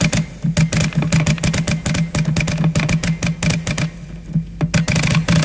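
Typewriter keys striking the paper in quick, uneven succession as a line of text is typed, with a brief pause a little past four seconds before the typing resumes.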